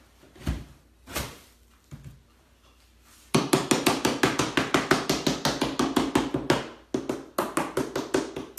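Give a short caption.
Rubber mallet striking a plastic beehive mold to knock loose an aircrete casting that is stuck around the rim. A few separate knocks come first.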